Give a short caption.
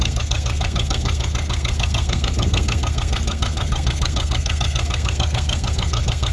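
An engine running steadily and loudly at a fast, even beat, with heavy low rumble.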